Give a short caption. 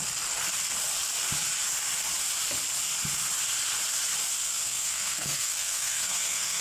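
Ground beef and pork frying in a stainless steel wok: a steady sizzle, with a metal ladle scraping and knocking against the pan as the meat is stirred.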